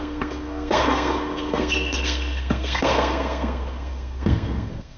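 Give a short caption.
Tennis balls struck by racquets and bouncing on an indoor hard court during a doubles rally.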